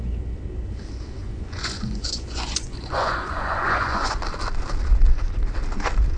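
Snow crunching and crackling under a boot as it presses down into a snow-covered mound, with a longer, denser crunch about three seconds in.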